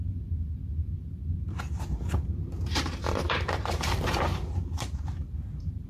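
Paper pages of a picture book being handled and turned: rustling and crinkling with a few sharp clicks, starting about one and a half seconds in and dying away near the end.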